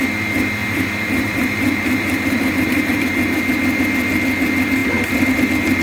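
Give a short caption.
Artillery Sidewinder X1 3D printer printing: the stepper motors buzz in shifting patterns as the print head moves, over a steady high whine.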